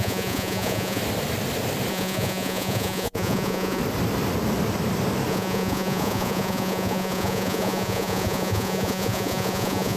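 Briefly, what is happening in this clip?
Loud, steady rush of a fast mountain stream tumbling over rocks.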